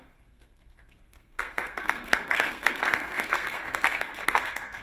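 Audience applauding: many hands clapping together, starting about one and a half seconds in and stopping just before the end.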